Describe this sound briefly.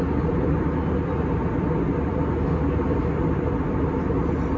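Steady cabin noise of an Airbus A321 airliner in cruise, heard from inside the cabin: an even rush with a few steady low hums running through it, unchanging throughout.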